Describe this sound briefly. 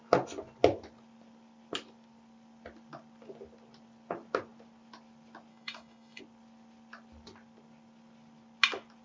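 PVC pipe and plastic fittings being handled and worked on a cutting mat: scattered irregular clicks and taps, with a few louder knocks, over a faint steady hum.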